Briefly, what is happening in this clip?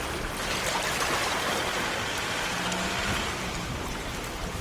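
Fast patrol boat running at speed across open water, a steady distant engine drone mixed with the rush of its wake and water.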